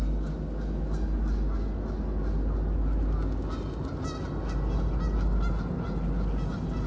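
Geese honking repeatedly, a string of short honks, over a steady low rumble.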